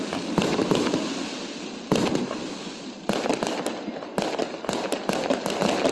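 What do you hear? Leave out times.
Fireworks display going off.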